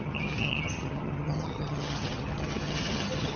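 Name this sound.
bird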